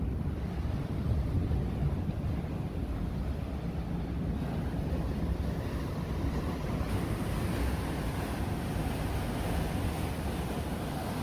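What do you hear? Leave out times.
Steady low rumble of a Star Ferry under way with water churning along the hull, and wind buffeting the microphone.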